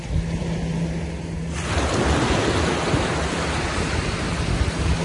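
Small ocean waves breaking gently on a sandy beach in a calm sea. The hiss of surf swells up about one and a half seconds in and runs on as the wave washes up the sand.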